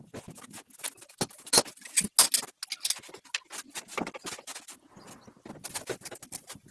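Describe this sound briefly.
Irregular light clicks, taps and short scrapes of hand work on wood.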